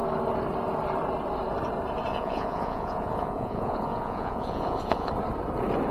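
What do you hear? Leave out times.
Boat motor running steadily under way, its pitch drifting slowly up and down.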